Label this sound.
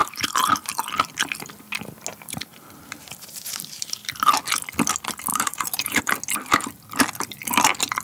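chewing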